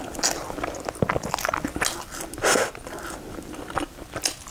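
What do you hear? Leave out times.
Close-miked eating: biting into and chewing a layered pastry dipped in white cream, with crunches and mouth smacks coming at irregular moments.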